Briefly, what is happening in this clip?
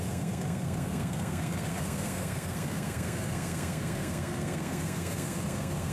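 Kubota DC-105X combine harvester's diesel engine running hard and steady as the machine drives through the rice at speed, smooth with no hesitation.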